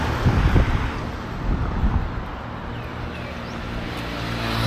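Road traffic: a motor vehicle going by, its engine hum growing louder toward the end.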